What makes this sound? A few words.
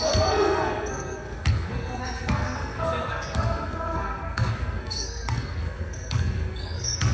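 basketball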